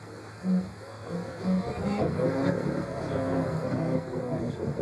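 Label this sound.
car engine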